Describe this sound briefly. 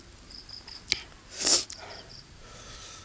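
Close-up mouth sounds of a man eating raw beef with bitter bile dipping sauce and fresh chilies and vegetables: wet chewing and smacking with crisp crunches at an irregular pace.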